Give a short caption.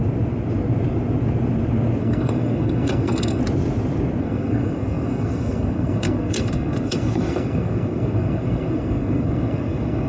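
Inside a car.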